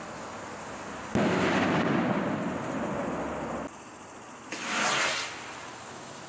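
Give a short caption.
Black Cat Black Hawk flash rockets fired one after another.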